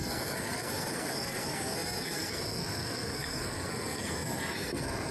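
Small handheld torch running with a steady hiss while heating heat-shrink tubing over wire connections; a single short click about five seconds in.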